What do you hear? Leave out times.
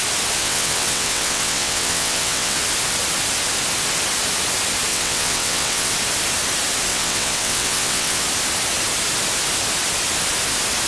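Loud, steady static hiss, strongest in the high end, unchanging throughout, with no speech or other sound heard through it.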